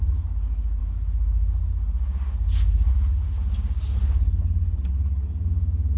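A low, steady rumbling drone with a fast throb and a few held low tones above it, the ambient sound-design bed under a tense pause. A few faint clicks and soft hissy sounds sit on top of it.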